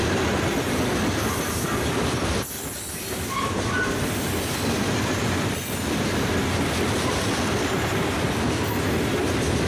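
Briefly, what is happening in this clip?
Freight train of open-top hopper cars rolling past close by: a loud, steady noise of steel wheels on the rails with clatter over the joints. A few brief, faint wheel squeals sound now and then.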